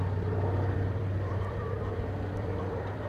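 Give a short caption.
Consolidated PBY-5A Catalina's two Pratt & Whitney R-1830 Twin Wasp radial engines running in flight, a steady low drone of propellers and engines.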